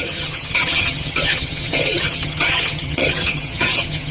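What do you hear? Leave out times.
Stir-frying in a wok: a metal spatula scrapes and knocks against the pan in quick strokes while dried shrimp and other food sizzle in hot oil.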